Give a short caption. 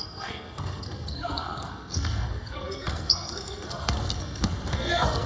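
Basketball bouncing on a hardwood gym floor during play, with players' footfalls and indistinct shouts from the players.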